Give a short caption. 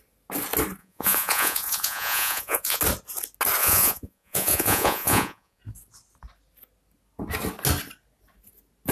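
Packing tape being cut and torn open on a cardboard shipping box: irregular ripping and scraping strokes with short pauses, and a crinkle of the package now and then.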